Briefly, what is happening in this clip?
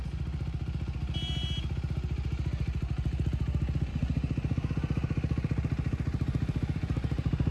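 KTM motorcycle with its exhaust silencer opened up, running with a loud, steady low rumble.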